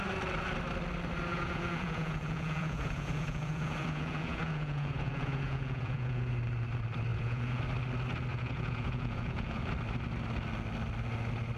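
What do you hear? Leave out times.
The two-stroke engine of a Raket-class racing kart, heard onboard while racing at speed.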